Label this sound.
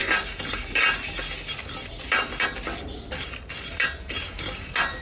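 spoon in pan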